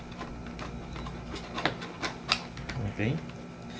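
A few sharp clicks and soft rustling, mostly in the middle, as a KYT motorcycle helmet's foam liner is tucked and pressed into its shell by hand.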